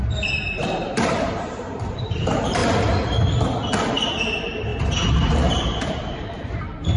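Squash rally: the ball is struck by rackets and hits the walls in sharp, echoing cracks, irregularly about once a second. Between shots, court shoes squeak on the wooden floor.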